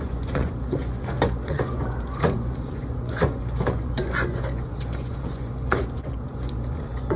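A wooden spatula stirring beef and onions in a nonstick frying pan, scraping and lightly knocking against the pan at irregular intervals over a steady low hum.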